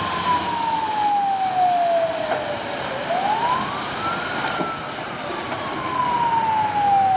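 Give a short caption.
Fire engine siren on an emergency run.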